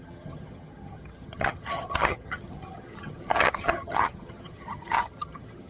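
A whole dressed chicken being cut apart on a boti, the upright curved kitchen blade held underfoot: crunching and cracking as the blade goes through skin and joints, in three short bursts about one and a half, three and a half and four and a half seconds in.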